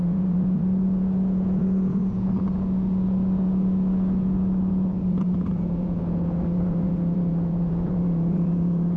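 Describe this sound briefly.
Twin-turbocharged Audi R8's engine accelerating hard.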